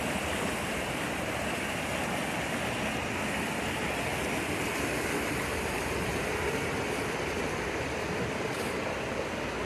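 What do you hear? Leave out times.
Shallow mountain creek rushing over rocks and small rapids: a steady, even rush of water.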